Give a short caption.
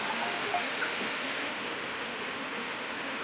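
Water trickling and dripping back into a pot as boiled bamboo shoot pieces are squeezed out by hand.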